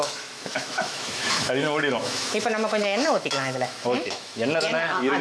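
A metal spatula scraping and stirring through a dry masala of shallots, curry leaves and whole spices sizzling in a kadai, with a few clicks of the spatula on the pan. Voices talking over it are louder than the frying.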